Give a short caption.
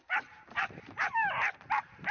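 Three-month-old German Shepherd puppies barking and yipping in play.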